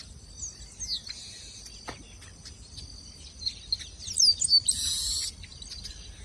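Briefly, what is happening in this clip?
Birds chirping and calling outdoors, many short calls, over a steady high-pitched whine.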